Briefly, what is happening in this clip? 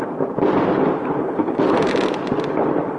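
Many fireworks bursting at once in a dense, unbroken run of overlapping bangs and crackling.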